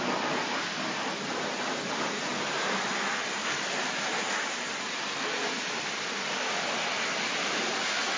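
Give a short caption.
High-pressure water spray from a self-service car wash wand, a steady noisy spray with small swells in level throughout.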